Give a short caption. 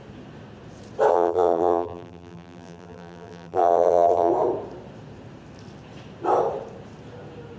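Dog barking in an animal-shelter kennel.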